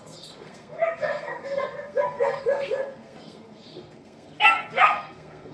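Dog barking: a quick string of short, high yaps for about two seconds, then two louder barks about half a second apart near the end.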